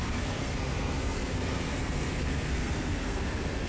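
Steady road noise of a car driving on a freeway, heard from inside the moving car: a low rumble with an even hiss of tyres and wind above it.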